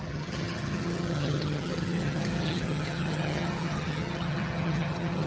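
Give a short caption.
An engine running at a steady, unchanging pitch.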